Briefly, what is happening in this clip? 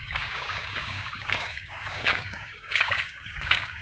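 Footsteps splashing and squelching through waterlogged mud and shallow water, a wet slap with each step at walking pace.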